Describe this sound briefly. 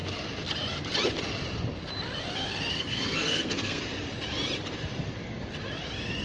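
Turnigy XK-4074 2000KV brushless motor of a Redcat Terremoto V2 RC monster truck whining as it drives, the pitch rising and falling several times as the throttle is worked.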